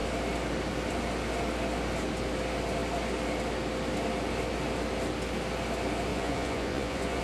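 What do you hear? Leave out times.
Océ Colorado 1650 UVgel wide-format printer running mid-print: a steady mechanical hum of its fans and drives with a constant whine.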